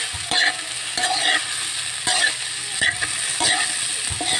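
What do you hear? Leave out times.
A metal spoon stirring green papaya strips sautéing in a metal pot.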